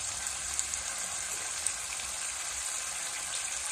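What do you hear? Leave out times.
A slice of semi-processed cheese sizzling steadily in a hot non-stick frypan over a butane burner, with a few faint pops.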